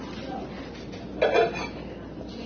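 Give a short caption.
Kitchen utensils and dishes knocking and clinking in about five separate short bursts.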